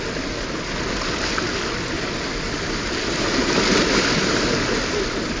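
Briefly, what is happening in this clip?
Steady rush of fast-flowing water from a dam's tailrace release, with wind buffeting the microphone.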